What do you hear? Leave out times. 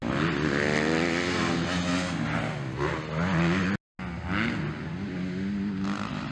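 Motocross dirt bike engines revving, their pitch rising and falling as the bikes accelerate out of corners and over jumps.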